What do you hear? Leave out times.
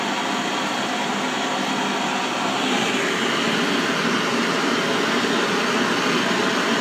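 Gas blowtorch flame hissing steadily as it heats the metal for a copper nitrate patina.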